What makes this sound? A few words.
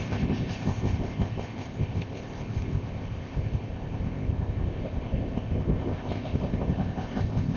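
train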